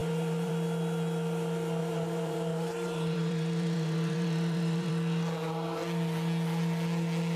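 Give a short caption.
Electric random orbital sander running steadily on a solid-wood guitar body and neck, a constant motor hum that wavers slightly a few times as the pressure on the pad changes.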